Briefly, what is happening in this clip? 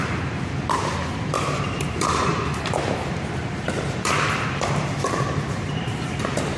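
Pickleball rally.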